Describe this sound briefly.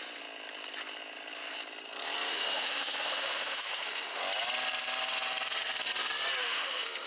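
Gasoline jackhammer breaking rock.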